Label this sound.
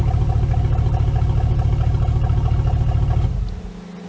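truck exhaust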